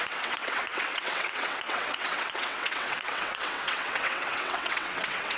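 Audience of many people applauding steadily, a dense patter of hand claps.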